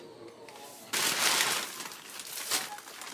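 Plastic courier mailer bag crinkling and rustling as it is opened and handled. The loudest burst comes about a second in, with lighter rustles after it.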